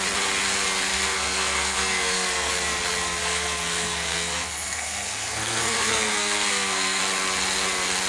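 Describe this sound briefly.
Flexible-shaft rotary tool spinning a small abrasive disc against a knife handle, its motor running with a steady whine.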